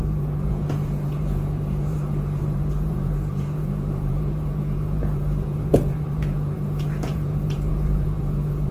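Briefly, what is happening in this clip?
Steady low hum of room background.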